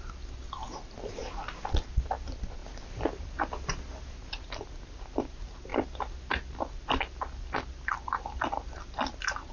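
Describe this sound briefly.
Close-miked biting and chewing of chewy cream-filled rice cakes, with many irregular short wet clicks and mouth sounds. The cakes are still partly frozen.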